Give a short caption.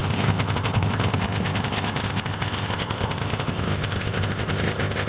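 Supercharged drag-racing engine of a rear-engine dragster idling steadily.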